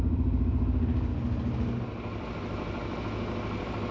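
Suzuki DR-Z400SM's single-cylinder four-stroke engine idling steadily on a test run after an oil and coolant change, easing slightly about two seconds in.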